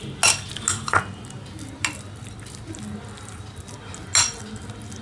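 Metal fork stirring a thick yogurt-and-spice marinade in a bowl, clinking sharply against the bowl several times. The loudest clink comes about four seconds in.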